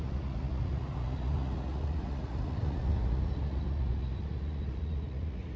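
A large road vehicle passing, its low engine rumble swelling to its loudest about three seconds in and easing off near the end.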